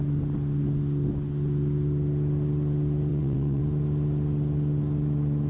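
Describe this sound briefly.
Motorboat engine running at steady towing speed, a loud drone mixed with rushing wake water.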